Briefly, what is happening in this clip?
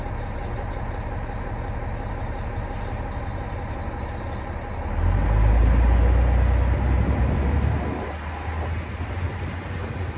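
Oshkosh truck's diesel engine heard from inside the cab, running steadily.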